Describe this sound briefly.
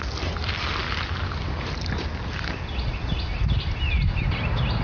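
Outdoor creekside ambience.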